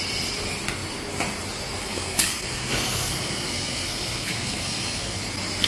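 Eating by hand: a few soft clicks and smacks from chewing and from fingers working food on a plate, over a steady background hiss.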